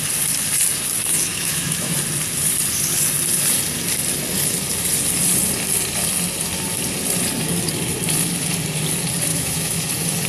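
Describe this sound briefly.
Marinated chicken gizzards and livers sizzling in hot oil in a non-stick wok as they are stirred with a spatula.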